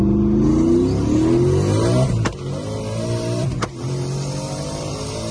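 Ford Mustang engine under hard acceleration through the gears, heard from inside the cabin: the pitch climbs, drops at two quick upshifts about two and three and a half seconds in, each marked by a sharp pop, and climbs again.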